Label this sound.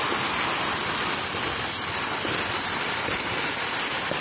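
stream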